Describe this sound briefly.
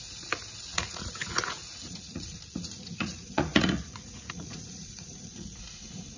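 Lotus root slices and bacon sizzling in a frying pan, stirred with a wooden spatula, with scattered knocks of the utensil against the cookware.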